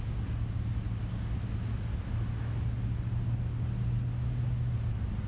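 Stormy ocean surf and wind: a steady rush of waves over a deep, constant rumble that swells a little in the middle.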